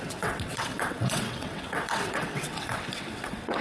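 Table tennis rally: the celluloid ball clicking off the rubber of the bats and bouncing on the table, a sharp click every third to half second, with a louder knock near the end as the point finishes.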